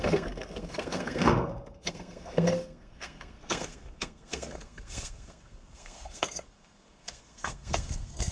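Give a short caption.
Rubbish being rummaged through in a bin: irregular knocks, clunks and rustling as items are moved, with occasional clinks of jars and pans.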